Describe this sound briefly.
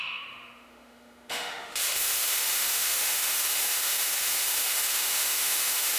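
An alarm-like warning tone sounds in about four pulses.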